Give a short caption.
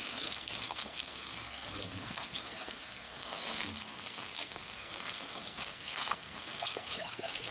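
Garden hose spraying a steady hiss of water onto dry ground and a German shepherd, with many small splashes and snaps as the dog bites and laps at the jet.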